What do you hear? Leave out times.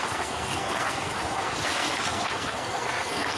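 Steady outdoor rush of road traffic, with wind buffeting the microphone.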